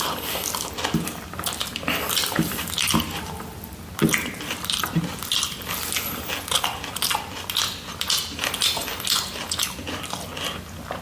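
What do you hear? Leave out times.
Close-miked chewing of a handful of spicy chow mein noodles, wet and smacking, with many sharp mouth clicks all through.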